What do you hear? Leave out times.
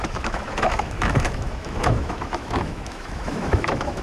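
Fast, shallow river water rushing and splashing around a moving canoe, with wind buffeting the microphone in gusts.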